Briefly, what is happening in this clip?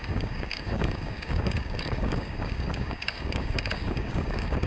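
Steady wind rush on the microphone of a camera mounted on a racing bicycle moving at race speed, mixed with the bicycle's rolling road noise.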